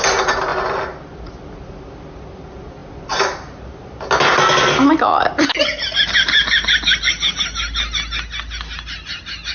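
A small dog snarling with bared teeth at a hand held in front of it, a rapid stuttering run of pulses from about five and a half seconds in. Before it come a few short, louder noises.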